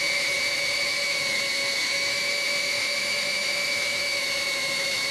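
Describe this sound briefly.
Happymodel Mobula tiny-whoop FPV drone in flight, its small motors and propellers giving a steady high-pitched whine that holds nearly one pitch with only slight wobbles.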